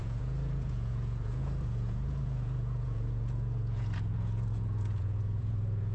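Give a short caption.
Off-road vehicle engine running under way.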